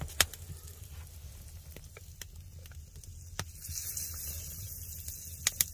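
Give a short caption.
Wood fire crackling with scattered sharp pops.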